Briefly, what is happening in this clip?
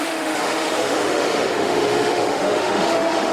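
A field of IMCA stock cars' V8 engines running together around a dirt oval, a steady blend of engines whose pitches drift slowly up and down as the cars pass.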